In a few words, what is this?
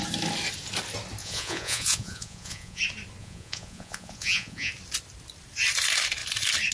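pouring water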